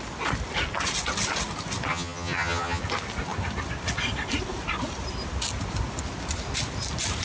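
Footsteps and dog paws crunching on a gravel and leaf-litter path, heard as a faint, irregular scatter of soft clicks that gets busier near the end.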